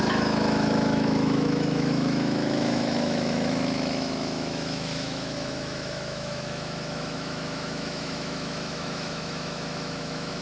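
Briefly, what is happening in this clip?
A fire truck's engine running steadily at a constant speed.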